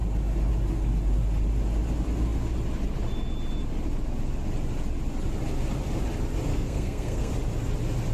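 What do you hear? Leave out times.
Combine harvester with a corn header running, heard from inside its cab: a loud, steady low engine and machinery drone.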